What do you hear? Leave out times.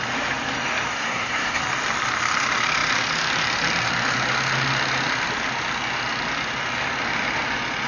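Model diesel locomotive running along a tabletop layout: a steady mechanical whir of its drive and wheels on the track.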